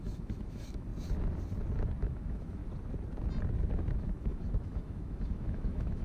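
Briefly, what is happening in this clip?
Strong wind buffeting the microphone, a steady low rumble, with a few faint scrapes and knocks of a metal beach sand scoop digging into sand.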